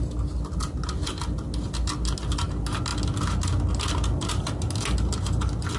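Small precision screwdriver backing out a screw from a circuit board mounted on a metal chassis: a run of light, irregular metallic clicks, several a second, over a low steady rumble.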